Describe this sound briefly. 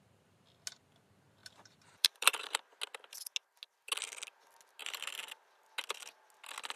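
Workbench handling sounds from reassembling an LED PARcan.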